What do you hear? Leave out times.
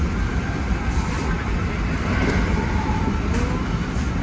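Hankyu 1300 series electric train running, heard from the driver's cab: a steady low rumble of the train in motion.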